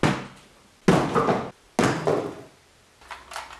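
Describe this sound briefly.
A pumpkin and a cardboard box landing in turn on a folding table.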